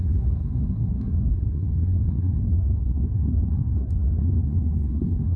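Steady low rumble of a car driving along the road.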